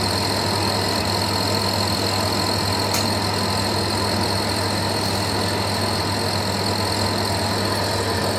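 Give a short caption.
Steady hiss of oil sizzling as vadas deep-fry in a steel kadai, over a constant low mechanical hum. There are a few light clicks of the steel slotted spoon against the pan.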